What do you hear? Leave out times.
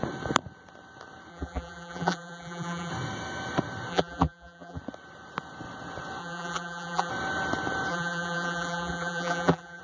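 Steady machine-shop hum with a faint whine, broken by a handful of sharp metallic clicks and knocks as parts are handled at the lathe.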